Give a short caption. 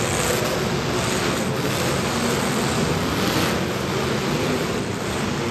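Several demolition derby cars' engines revving hard and racing at once, their pitch rising and falling as the cars drive at and ram one another.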